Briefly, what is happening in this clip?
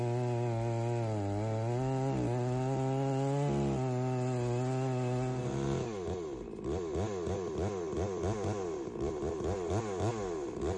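Stihl 660 two-stroke chainsaw with a 30-inch bar running under heavy load as it rip-cuts along a big log in a chainsaw mill, its pitch wavering as the cut bites.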